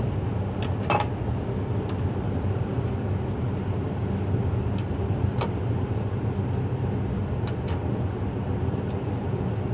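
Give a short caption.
Steady hum of garage background noise.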